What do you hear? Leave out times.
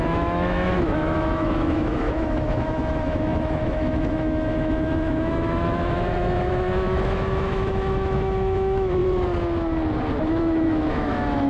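Track-day motorcycle engine at speed, heard onboard: the engine note climbs and falls over and over, with sudden drops at gear changes, over steady wind rush.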